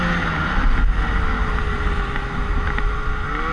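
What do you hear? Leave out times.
Snowmobile engine running under way, with heavy wind rumble on the microphone.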